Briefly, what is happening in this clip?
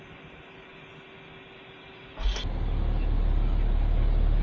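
Semi truck's diesel engine running, heard from inside the cab.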